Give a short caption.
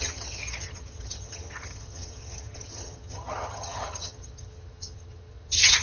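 Dry, crispy soap flakes from recycled soap roses being scooped and crumbled by hand.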